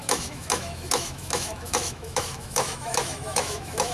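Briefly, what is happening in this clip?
Knife chopping roasted meat from a vertical spit on a round stainless-steel tray.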